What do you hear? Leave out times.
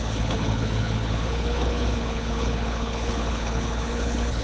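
Diesel engines of a small CAT excavator and farm tractors running steadily, with scattered sharp knocks and clatters.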